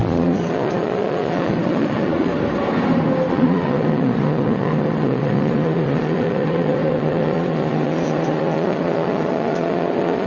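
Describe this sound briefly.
Suzuki Swift Sport's four-cylinder engine heard from inside the cabin under hard driving, its note rising and falling repeatedly as the revs climb and drop.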